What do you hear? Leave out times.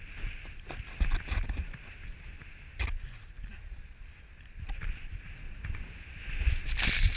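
Snowboard sliding and carving over snow: a steady hiss with low wind rumble on the microphone.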